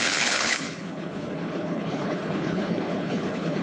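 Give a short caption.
Hobart MIG welder crackling steadily as it lays welds on a square-tube steel frame.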